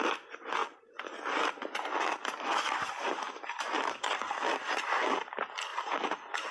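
Close-miked crunching and chewing of a big mouthful of shaved ice coated in milk powder: a dense, continuous run of small crackles and crunches, easing briefly about half a second in.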